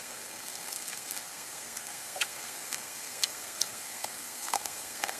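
Sharp crisp crackles of deep-fried crispy water snake being torn apart and chewed, scattered clicks coming more often in the second half, over a steady high hiss.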